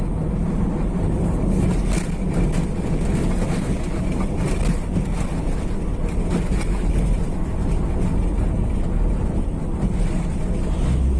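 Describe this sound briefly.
Steady engine and road rumble of a car driving, heard inside the cabin, with a few light clicks or rattles.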